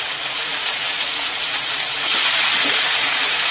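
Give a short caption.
Marinated pork and pork liver sizzling in hot oil in a metal wok. The frying starts suddenly as the meat goes in and swells a few times as more is added and stirred.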